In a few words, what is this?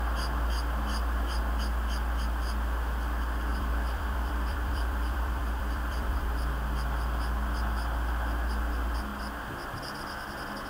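marker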